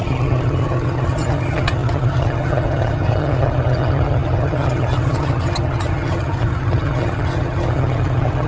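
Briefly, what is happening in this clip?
Small tracked vineyard tractor's engine running steadily at a constant speed as it drives along a vine row, pulling a hydraulic under-row cultivator through the soil.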